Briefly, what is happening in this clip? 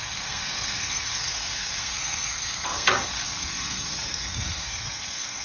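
Brisket sizzling steadily as it sears on a Blackstone flat-top griddle, pressed down under a grill press.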